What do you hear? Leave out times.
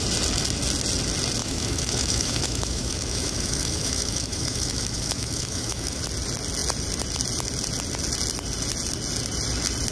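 Shielded metal arc (stick) welding with an E7018 electrode, laying a fill pass in a horizontal groove joint: the arc gives off a steady, even crackling sizzle.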